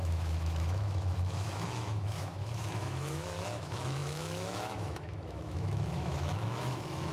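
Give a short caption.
Several demolition derby cars' engines revving hard and falling back again and again as they shove and ram one another, with scattered short crunching hits.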